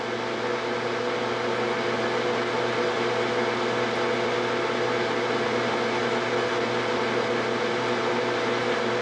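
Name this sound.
lathe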